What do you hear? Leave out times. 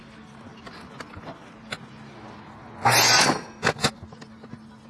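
2x4 construction lumber being handled on a wooden work table.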